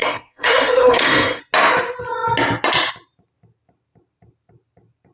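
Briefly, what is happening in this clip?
Steel spoon scraping and clinking against a steel wok while stirring fish in thick gravy.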